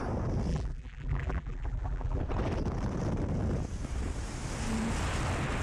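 Wind buffeting the microphone in the open back of a moving pickup truck, over the truck's engine and tyre noise on the road; it eases briefly about half a second in.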